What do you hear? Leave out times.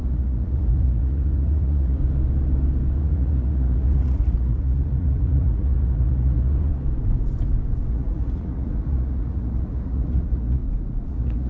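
Low rumble of a car driving slowly, its engine hum and road noise steady with small rises and falls.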